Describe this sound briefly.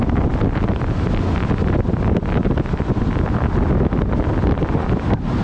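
Heavy wind buffeting the microphone of a camera on a vehicle travelling at highway speed, a steady loud rumble with road noise underneath.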